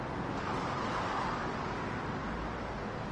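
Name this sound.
traffic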